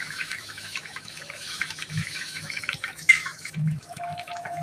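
Pork and broth simmering in a wide metal pan: faint bubbling and small popping, with one sharp tick a little over three seconds in.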